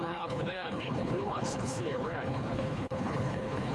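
Steady road and wind noise inside a car cruising at highway speed, with a constant hum under it.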